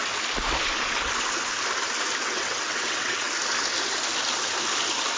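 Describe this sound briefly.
Shallow stream running over stones close by: a steady rush of water, with a few brief knocks.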